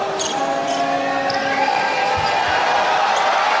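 Basketball bouncing on a hardwood court, with one low thump about two and a half seconds in. Behind it is steady arena crowd noise carrying several long held notes.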